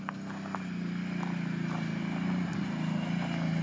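Small engine of a quad bike running steadily and growing louder as it comes closer, with a few light clicks over it.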